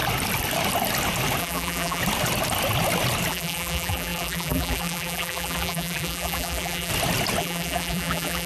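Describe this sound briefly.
Shallow creek water trickling over gravel, faint and steady.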